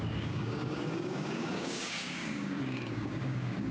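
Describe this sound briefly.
Supercharged 4.6-litre V8 of a 2004 Mustang GT.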